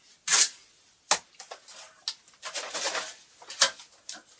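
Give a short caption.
Hand tools at work setting plaster beacons in mortar on a brick wall: irregular sharp clacks, taps and short scrapes, coming in clusters with short lulls between.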